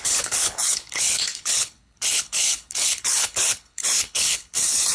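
Aerosol can of white acrylic chalk spray paint hissing in short quick spurts, about three a second, as the paint is dabbed on lightly in places. Near the end the spurts give way to one long continuous spray.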